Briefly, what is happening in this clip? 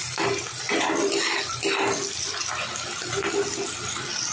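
Onions and chilli-turmeric masala frying in hot oil in a metal kadai, sizzling steadily, while a metal spatula stirs and scrapes the pan again and again.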